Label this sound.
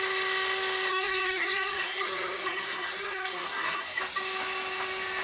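steam whistle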